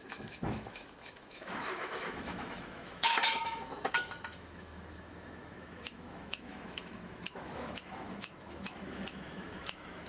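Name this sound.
scissors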